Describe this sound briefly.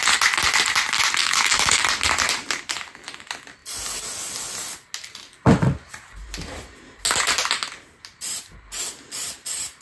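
Aerosol spray paint can hissing: runs of rapid short bursts.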